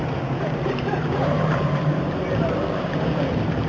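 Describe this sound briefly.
Distant racing speedboats, a 21-foot Superboat and a 22-foot Velocity, with their engines droning steadily as they run across the water.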